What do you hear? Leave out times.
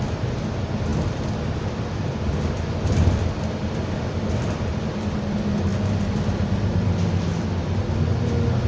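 Steady engine and running noise inside the lower deck of London bus T310 while it is in service.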